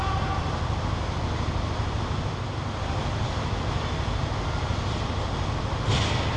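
Steady rumble and hiss of an ice-rink arena picked up by a camera mounted at the hockey goal, with one sharp crack about five and a half seconds in.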